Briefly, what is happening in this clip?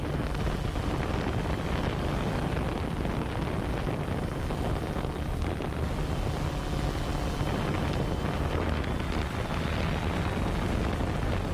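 DJI Phantom 2 quadcopter's motors and propellers running steadily, heard from the GoPro mounted on it: a loud low hum with a thin high whine that wavers slightly in pitch, mixed with wind buffeting the microphone.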